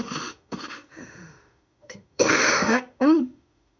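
A person coughing and clearing their throat close to the microphone: a harsh cough about two and a half seconds in, then a shorter, voiced one straight after.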